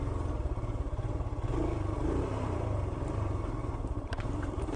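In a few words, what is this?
motorcycle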